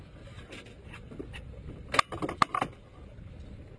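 Steady wind and water noise, with a quick run of four or five sharp metallic clicks about two seconds in, from fishing tackle being handled during the fight with the fish.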